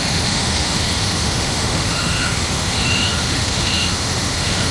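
Scattered short, squeaky bird calls, a few each second or two, over a steady low rumble and hiss.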